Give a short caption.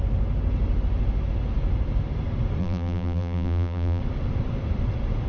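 Road and engine noise inside a moving truck's cabin.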